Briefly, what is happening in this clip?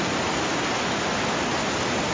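Swollen, fast-flowing muddy river rushing over rapids, a loud, steady noise of water.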